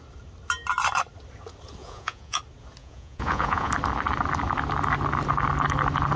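A utensil clinks against a metal camping mug a few times, then about three and a half seconds in a dense, fizzing crackle starts suddenly and carries on: noodles simmering in the mug over a stove, the water not yet cooked off.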